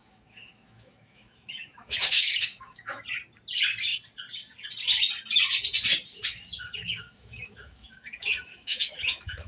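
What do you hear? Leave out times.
A flock of budgerigars chattering and chirping in bursts, with quieter gaps between.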